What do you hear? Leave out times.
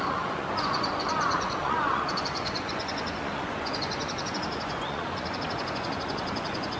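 Steady rush of flowing water with wild birds calling over it.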